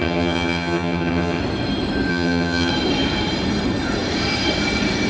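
A 44 class diesel locomotive running as it moves slowly along the track, with a steady low engine rumble and its steel wheels squealing against the rails in thin, high tones that come and go, more of them after about three seconds.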